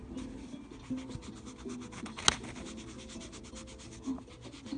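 A rubber eraser rubbing back and forth on notebook paper, a soft continuous scrubbing, with one sharp tap about two and a half seconds in.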